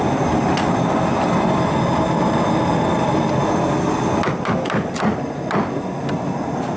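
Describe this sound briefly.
Steady rushing roar of a running steam box.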